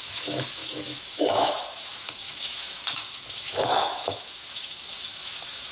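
Bare hands squishing and kneading raw ground-beef meatloaf mixture in a bowl: irregular wet squelching smacks, a few louder than the rest, over a steady hiss.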